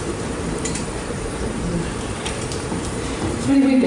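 Low hum and hush of a hall between songs, with a few faint clicks; a voice starts up near the end.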